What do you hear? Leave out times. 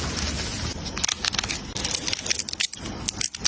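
Grilled king crab shell and meat being pulled apart.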